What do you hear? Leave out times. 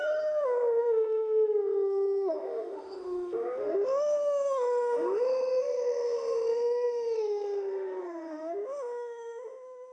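Wolves howling: long, drawn-out howls that slide slowly down in pitch and rise again, several voices overlapping.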